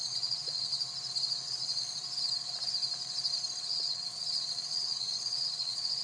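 Crickets chirping steadily: a continuous, high-pitched, rapidly pulsing trill.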